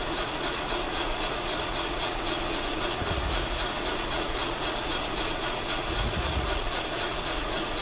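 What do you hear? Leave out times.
Metal lathe running.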